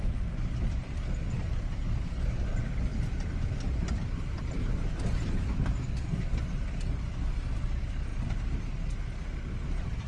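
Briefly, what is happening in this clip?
Off-road jeep driving slowly over a rough, rocky dirt track: a steady low engine and road rumble, with scattered knocks and rattles from the body as it goes over the bumps.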